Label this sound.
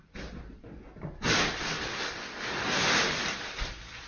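cat tunnel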